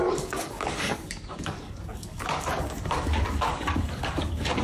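A dog moving about, heard as a run of irregular clattering clicks and knocks.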